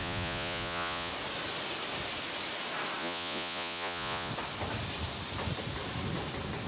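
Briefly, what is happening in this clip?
Broad-gauge steam locomotive 520, South Australian Railways 520 class, running in alongside the platform and passing close by, with a steady hiss of steam.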